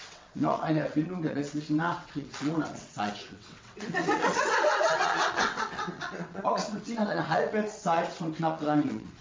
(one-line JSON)
{"title": "Der Kanal, Weisestr. 59. Auschschnitt aus dem 4. Synergeitischen Symposium - Der Kanal, Ausschnitt aus dem 7. Synergeitischen Symposium", "date": "2011-12-17 22:33:00", "description": "This is the second text, entitled ::Das Stöffchen::", "latitude": "52.48", "longitude": "13.42", "timezone": "Europe/Berlin"}